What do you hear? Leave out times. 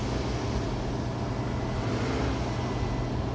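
2010 Scion tC's four-cylinder engine idling steadily, a constant low hum.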